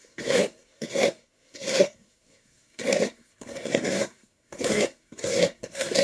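Two plastic snow shovels scraping thin snow across the ground in a string of short, uneven strokes, about nine in all.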